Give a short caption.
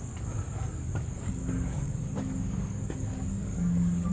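Steady high-pitched insect trill running throughout.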